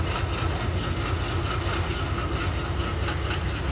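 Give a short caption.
Diesel-electric locomotive of Pakistan Railways' PHA-20 class running with a steady low engine rumble as it hauls a train of oil tank wagons past, the sound fading gradually as the locomotive moves away and the tank wagons roll by.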